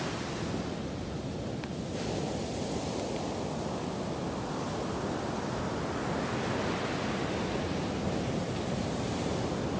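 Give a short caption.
Ocean surf: waves breaking and washing up onto the sand in a continuous rush that swells louder as each wave breaks.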